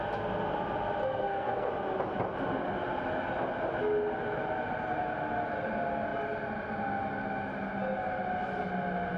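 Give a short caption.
Running sound inside an E233-series electric commuter motor car: the traction motor and VVVF inverter whine.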